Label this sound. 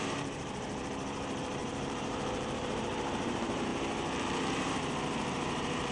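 powerboat engine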